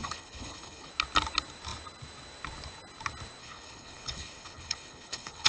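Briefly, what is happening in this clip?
Handling noise: irregular soft knocks, rustles and clicks as the rifle is shifted and re-aimed, picked up close by the clip-on night-vision scope's own microphone.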